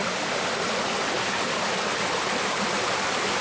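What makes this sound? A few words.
waterfall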